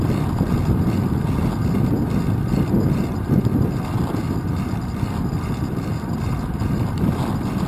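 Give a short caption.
Wind buffeting and road rumble on a handlebar-mounted GoPro Hero 2 while cycling through city traffic: a loud, steady, low rumble.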